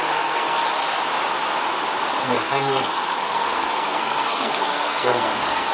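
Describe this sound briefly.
Insects chirping in the garden vegetation.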